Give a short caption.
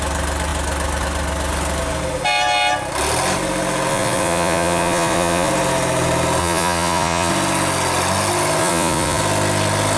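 Small narrow-gauge Plymouth diesel locomotive engine running.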